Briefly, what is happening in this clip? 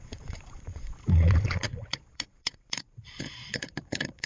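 Diver breathing underwater through a regulator.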